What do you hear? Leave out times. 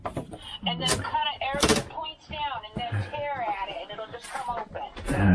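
Items knocking and clattering as a gloved hand rummages through the shelves and drawers of an old refrigerator used for storage, with the refrigerator door being handled. Irregular sharp knocks, a few louder than the rest.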